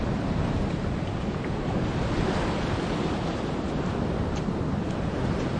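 Ocean surf breaking and washing up the sand, heard as a steady noise, with wind buffeting the microphone.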